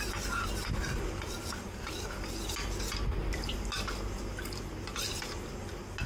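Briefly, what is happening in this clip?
Steel spoon stirring cornflour slurry in a small stainless steel bowl, with scattered light clinks and scrapes of the spoon against the bowl's sides as the cornflour is mixed smooth.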